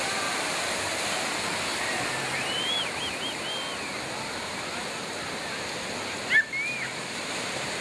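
Ocean surf washing and breaking in a steady rush of whitewater. A few faint high calls come about two and a half to three and a half seconds in, and a brief loud sound stands out about six and a half seconds in.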